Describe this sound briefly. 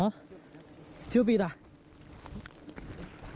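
Swarm of giant honey bees (Apis dorsata) buzzing in a steady low hum around their nest while it is being smoked.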